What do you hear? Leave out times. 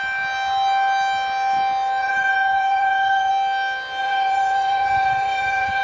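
Federal Signal 2001-SRN rotating mechanical siren sounding the Alert signal: one loud steady tone that holds its pitch. Its loudness swells and dips as the rotating horn turns toward and away.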